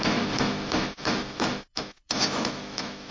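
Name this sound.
paddle on clay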